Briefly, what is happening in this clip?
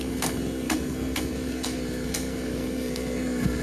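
Stihl MS 440 two-stroke chainsaw running steadily.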